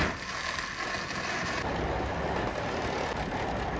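Reciprocating saw running loud and steady as its blade cuts through the van's sheet-metal roof, starting abruptly.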